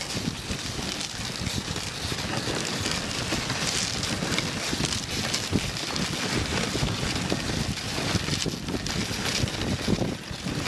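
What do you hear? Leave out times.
Dog sled running over snow: a steady rushing noise of the runners sliding on the snow, with wind buffeting the microphone.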